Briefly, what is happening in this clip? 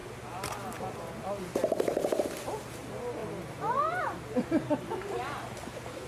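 Western lowland gorilla beating its chest.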